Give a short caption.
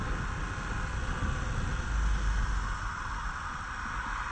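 Yamaha MT-07's parallel-twin engine running while riding, with wind noise buffeting the camera microphone.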